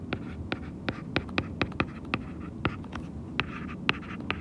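Stylus tip tapping and sliding on an iPad's glass screen during handwriting: a run of light, sharp ticks, a few a second, with a faint scratch between strokes.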